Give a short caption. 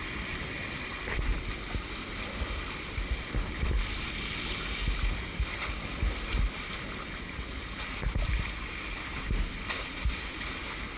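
Water rushing and splashing along the hulls of a Hobie Wave catamaran under sail, with irregular knocks and thumps as the boat moves through the chop.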